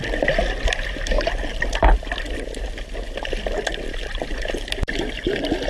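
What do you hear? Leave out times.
Underwater sound picked up by a camera held below the surface.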